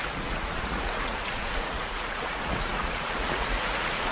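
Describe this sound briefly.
Water rushing and splashing along the hull of a small sailing yacht under way in choppy water.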